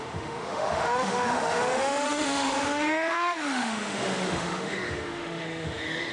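Sport motorcycle engines revving up and down repeatedly during stunt riding, then held at a fairly steady pitch in the second half while a rider balances the bike on one wheel.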